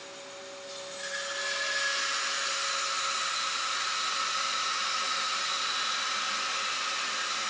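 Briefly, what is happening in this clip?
Laguna bandsaw resawing a tall board on edge: the blade cuts steadily through the wood with a whining noise.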